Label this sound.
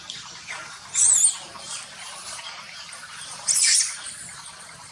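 baby monkey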